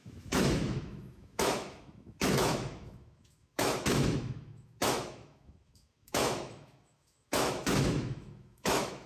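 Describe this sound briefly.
Gunfire.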